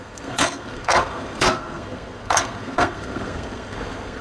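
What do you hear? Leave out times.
Metal potato masher clinking against the stainless steel pan while mashing cooked fava beans.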